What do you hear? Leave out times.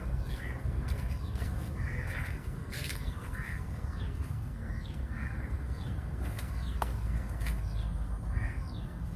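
Birds calling around the water.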